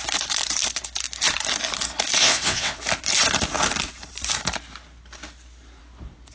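A Topps trading-card pack wrapper being torn open and crinkled by hand: a dense run of crackles and sharp rustles that stops about four and a half seconds in.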